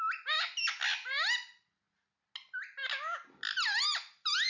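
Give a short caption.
Rose-ringed parakeet vocalising close up.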